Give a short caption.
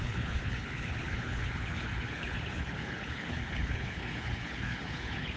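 Wind buffeting the microphone.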